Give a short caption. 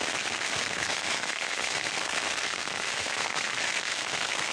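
Steady rain falling: a continuous, even hiss of pattering drops that does not let up.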